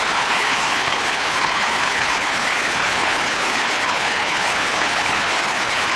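A large audience applauding, a dense, steady clatter of many hands clapping.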